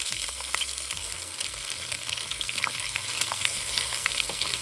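Eggs frying in oil in a cast iron wok on high heat: a steady sizzle with many small pops and crackles.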